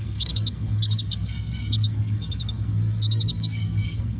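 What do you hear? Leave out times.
A young chick peeping in quick runs of short, high cheeps, over a steady low mechanical hum.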